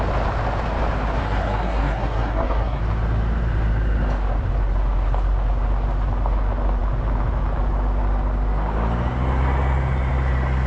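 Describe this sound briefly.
Vehicle driving on a dirt road heard from inside the cab: a steady engine hum under tyre and road noise.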